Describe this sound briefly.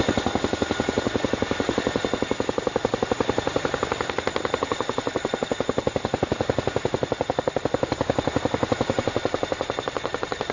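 Boeing CH-47 Chinook tandem-rotor helicopter hovering: a rapid, steady beat from its two rotors, with a high turbine whine over it.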